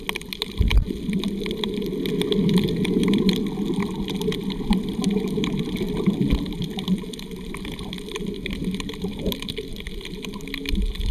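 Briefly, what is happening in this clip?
Muffled underwater sound picked up by a submerged camera.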